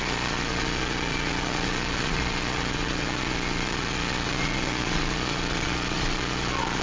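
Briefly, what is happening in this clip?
A generator engine running steadily with an even, unchanging hum.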